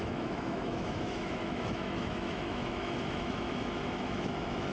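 Honda CBR250RR's parallel-twin engine running at a steady pitch, with a loud even rush of wind over it.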